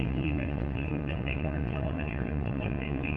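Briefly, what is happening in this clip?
Steady road noise inside a car's cabin at highway speed on wet pavement, a constant low rumble with tyre hiss, with indistinct talk from the car radio running underneath.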